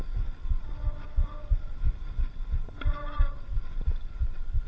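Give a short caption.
Mountain bike on a dirt forest trail, heard from a handlebar-mounted camera: a continuous low rumble and thumping of the frame and wheels over rough ground. It is first pushed uphill.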